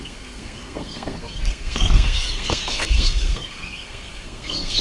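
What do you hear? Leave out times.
Birds chirping and calling, many short high notes overlapping, with a few brief low thumps.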